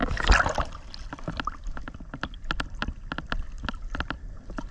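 Water rushing and splashing around the camera as it breaks the surface, about half a second in. It is followed by a long run of sharp, separate clicks and ticks of water around the camera.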